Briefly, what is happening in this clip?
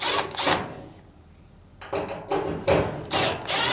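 Screws being driven out of a Samsung dryer's upper frame plate with a screwdriver or driver.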